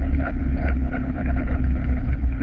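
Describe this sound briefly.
Polaris ATV engine running steadily at trail speed, heard from on the machine, with a few sharp knocks and rattles from bumps in the dirt trail.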